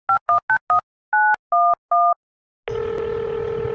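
Telephone keypad dialling: seven DTMF beeps, four quick ones and then three longer ones. After a short gap a steady ringing tone comes on the line as the call goes through.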